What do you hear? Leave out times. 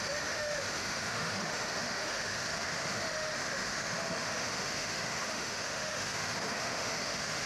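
IMT 540 tractor's three-cylinder diesel engine running steadily under load as it strains to drag its loaded trolley out of deep mud.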